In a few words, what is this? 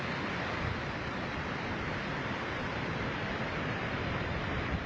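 rushing water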